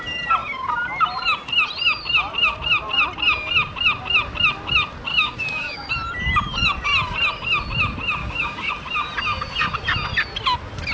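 Gulls calling in long runs of rapid, harsh repeated notes, about four a second, with a brief break about five seconds in.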